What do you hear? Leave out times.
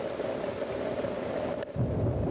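Heavy rain pouring down and drumming on a tent tarp.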